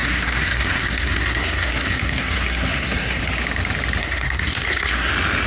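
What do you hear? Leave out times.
Battery-powered Trackmaster toy train's small motor and gears whirring with a fast, even pulse as it runs on plastic track.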